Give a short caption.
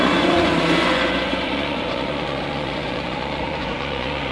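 Lucas swing-blade portable sawmill driven by a Kohler Command PRO V-twin engine: idling.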